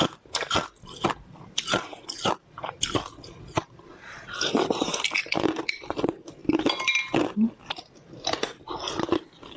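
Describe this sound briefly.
Thin clear ice being bitten and chewed: a run of sharp cracks and crunches.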